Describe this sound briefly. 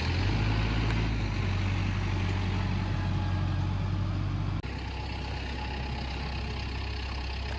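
An engine idling steadily.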